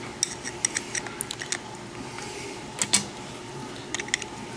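Light metallic clicks and ticks of a flat-blade screwdriver working the small slotted screws on a diesel injection pump's fuel-shutoff cover, tightening them to squeeze the shutoff shaft's O-ring seal. The clicks come scattered, a run of them in the first two seconds and a few more around three and four seconds in, over a faint steady hum.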